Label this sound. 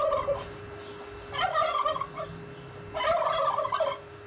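turkey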